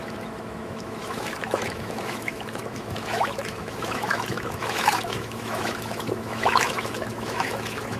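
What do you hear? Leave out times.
River water lapping and trickling close by.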